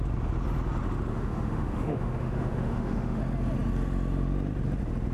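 Kawasaki Z900 inline-four engine running steadily under way, heard from the bike itself, with wind rushing over the microphone.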